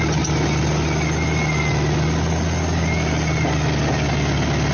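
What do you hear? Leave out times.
Large Caterpillar crawler bulldozer's diesel engine running steadily under load as it pushes earth with its blade, with faint high squeals at times.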